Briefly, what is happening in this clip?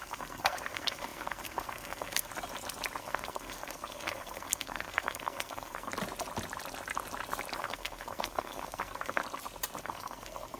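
Thick creamy sauce bubbling and popping as it simmers in a pan, stirred now and then with a spatula.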